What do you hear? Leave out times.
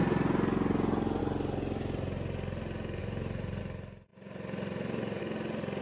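Vitacci Rocket's 150cc GY6 single-cylinder four-stroke engine running steadily on fresh oil.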